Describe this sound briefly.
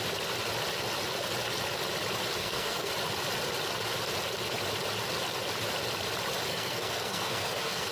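A partly frozen brook babbling steadily as its water runs over small rocks and ice.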